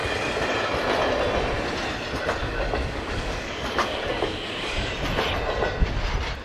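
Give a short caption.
Double-stack container freight cars rolling past, their steel wheels clicking rhythmically over rail joints.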